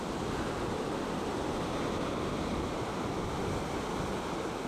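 Sea surf breaking and washing up and back over a sand beach in heavy backwash, with wind on the microphone.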